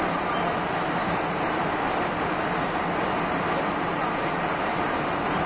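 MTR Tsuen Wan line M-Train running at steady speed through a tunnel, heard from inside the car: a loud, even rumble of wheels on rail and tunnel noise.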